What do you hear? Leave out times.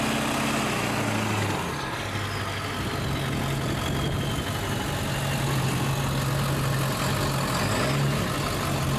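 Pickup truck engine idling steadily.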